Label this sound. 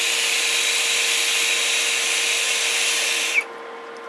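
hiss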